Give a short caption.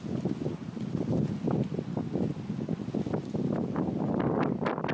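Gusty wind buffeting the microphone, rising and falling irregularly, with scattered sharp clicks and knocks through it.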